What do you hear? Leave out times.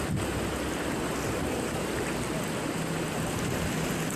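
Steady rushing of a wide, shallow river.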